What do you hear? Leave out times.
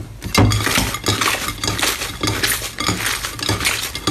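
Hands squeezing, folding and tearing thick green slime in a dish: a dense stream of sticky crackles, pops and clicks.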